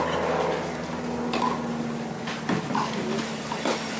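Tennis rally on a clay court: a tennis ball struck by racket strings and bouncing, with a sharp pock about every second.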